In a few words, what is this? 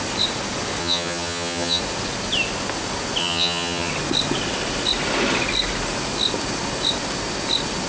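insect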